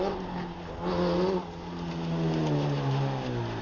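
Off-road race car engine running, its pitch dropping in two steps in the second half, with a quick rev near the end.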